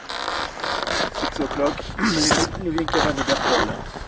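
Several people talking in the background at low level, with one sharp click or knock about halfway through.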